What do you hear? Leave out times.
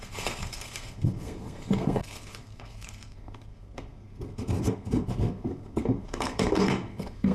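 Packaging being unwrapped by hand: a clear plastic bag, a cardboard box and bubble wrap rustling and crinkling in irregular bursts, with scattered sharp crackles.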